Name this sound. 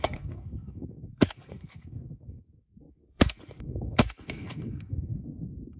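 rifle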